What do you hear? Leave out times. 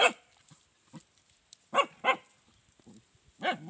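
Hunting dog barking in short, irregular single barks at a burrow where a mongoose is being dug out.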